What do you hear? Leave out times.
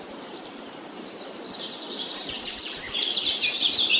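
Songbirds chirping and warbling continuously, many quick calls overlapping.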